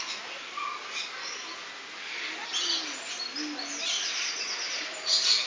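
Rainbow lorikeets chattering and screeching in harsh, high bursts, loudest about five and a half seconds in.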